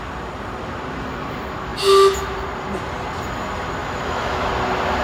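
A train sounding a short horn toot about one and a half seconds in, over the rumble of the train that grows louder as it approaches.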